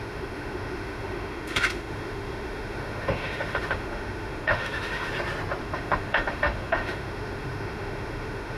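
An egg cracked sharply against an electric hot plate about one and a half seconds in, then a run of light clicks and taps of chopsticks on the plate's pan as the egg is worked, with a faint sizzle among them.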